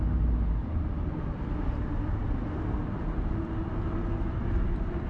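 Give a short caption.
Electric bike's hub motor whining steadily while riding, its pitch drifting slightly with speed, over a strong low rumble.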